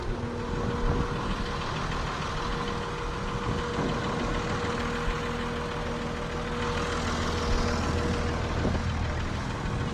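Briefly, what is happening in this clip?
Renault farm tractor's diesel engine running steadily, with a steady whine over it.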